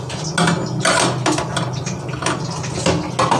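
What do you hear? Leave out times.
Cumin seeds frying in hot mustard oil in a kadai: scattered sharp pops and spits over a steady low hum.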